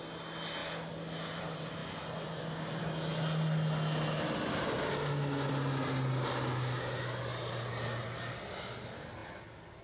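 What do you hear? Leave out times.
Crop duster plane flying low overhead. The drone of its engine and propeller grows louder, peaks as it passes directly over, drops in pitch as it moves away, and fades.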